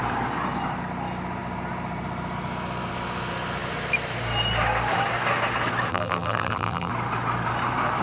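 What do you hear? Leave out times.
Diesel engine of a Komatsu D20P bulldozer running steadily at work.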